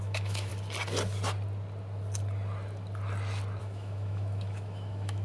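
A person chewing and biting into fried food, with scattered small crunches and mouth clicks over a steady low hum.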